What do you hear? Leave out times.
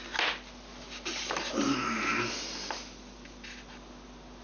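Camera handling.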